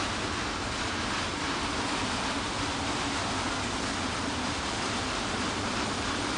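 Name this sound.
freight train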